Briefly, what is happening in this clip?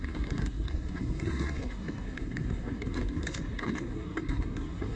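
Wind rushing over the microphone and a steady low road rumble from riding along a city bike lane, with many small rattles and clicks throughout.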